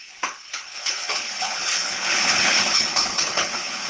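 Soy sauce poured into a hot, oil-free stainless steel pan of sautéing onions and garlic, sizzling. The hiss swells about two to three and a half seconds in, with sharp clinks of the glass bowl and spoon against the pan in the first second and a half and again around three seconds in.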